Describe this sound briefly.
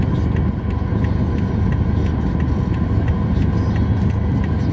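Car engine and road noise heard from inside the cabin as the car is driven through a U-turn: a steady low rumble.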